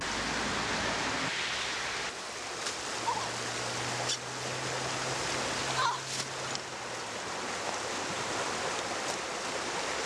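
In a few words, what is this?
river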